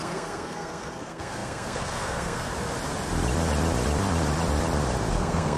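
Large sea waves breaking on a rocky, cobbled shore: a steady rush of surf that gets louder a little past halfway.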